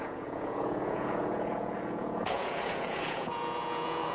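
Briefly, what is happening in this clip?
Propeller aircraft engines droning steadily, their pitch rising and falling as the planes dive and climb.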